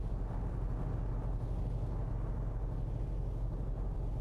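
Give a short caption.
Semi truck's diesel engine running steadily at highway cruising speed: a continuous low drone mixed with road noise.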